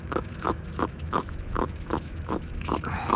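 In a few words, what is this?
fish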